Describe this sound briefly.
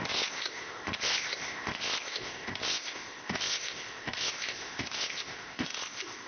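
The gears and moving parts of a sectioned TVS 50 two-stroke engine and gearbox turning over, a steady mechanical clatter with regular clicks.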